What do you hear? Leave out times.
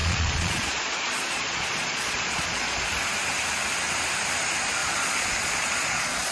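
Saruo Falls, a two-tier waterfall, rushing steadily with an even hiss of falling water.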